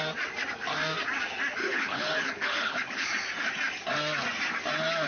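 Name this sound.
duck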